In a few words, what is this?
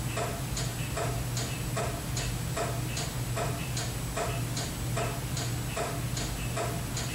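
car relay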